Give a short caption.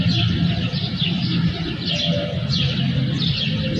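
Dawn chorus of many small birds chirping, a dense unbroken stream of short high chirps.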